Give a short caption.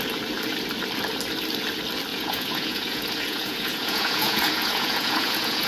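Flour-and-egg-battered lumek fish (Bombay duck) deep-frying in a wok of hot oil.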